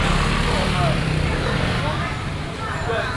桃園果菜市場, Taoyuan City - Vegetables and fruit wholesale market
walking in the Vegetables and fruit wholesale market
Taoyuan District, Taoyuan City, Taiwan